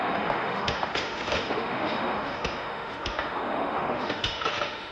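About a dozen light clicks and taps at irregular intervals over a steady background hiss, fading slightly near the end.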